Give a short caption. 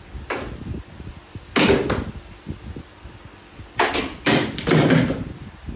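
A series of dull knocks and thumps at uneven intervals, about six or seven in all, each dying away quickly.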